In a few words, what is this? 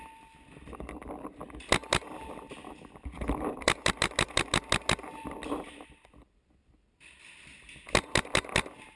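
paintball marker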